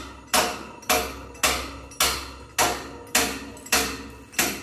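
A steady series of sharp metallic knocks, nearly two a second and evenly spaced, each ringing briefly before the next.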